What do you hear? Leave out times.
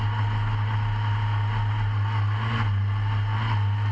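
Short course off-road kart's engine running at a fairly steady pitch while racing, heard from inside the cockpit, with a thin whine riding above it for much of the time. The note dips briefly a few times, with knocks.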